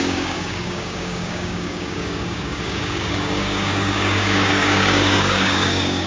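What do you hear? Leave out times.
Motorcycles, scooters and a car passing on a wet road: engines running and tyres on the wet tarmac, swelling and fading as each vehicle goes by.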